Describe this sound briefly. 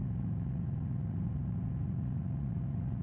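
2007 Harley-Davidson Road King Classic's 96-cubic-inch Twin Cam V-twin running through Rush Big Louie mufflers while riding.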